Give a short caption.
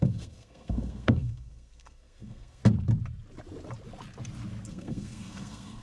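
Metal rowboat being moved.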